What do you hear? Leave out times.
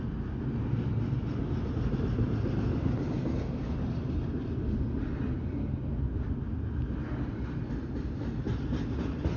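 Double-stack intermodal well cars of a Norfolk Southern freight train rolling past: a steady low rumble of steel wheels on rail, with clickety-clack and a few sharp clicks.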